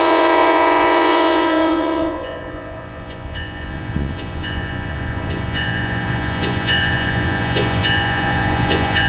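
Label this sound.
train horn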